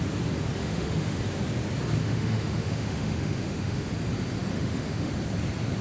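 Steady rumbling noise, heaviest in the low end, with no distinct events.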